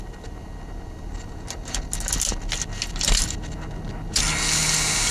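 Keys jangling and clicking as a key is pushed into a 1982 K20 pickup's steering-column ignition lock and turned, with a sharp click about three and a half seconds in. A second later a steady hiss with a low hum comes on suddenly as the ignition is switched on, with no cranking yet.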